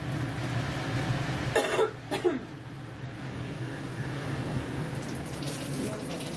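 Puri deep-frying in hot oil in a steel kadai, a steady sizzle over a low hum. A person's brief vocal sound about two seconds in.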